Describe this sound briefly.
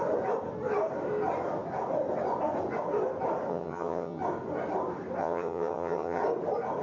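Many shelter dogs barking and yipping at once, their calls overlapping into a constant din with no let-up.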